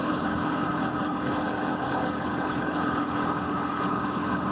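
Kubota B2650 compact tractor's three-cylinder diesel engine running steadily at an even pitch while driving in low range with a heavy load of logs in the front-loader bucket.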